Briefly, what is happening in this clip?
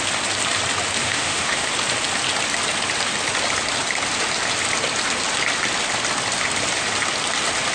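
Steady rain falling on trees, leaves and the ground.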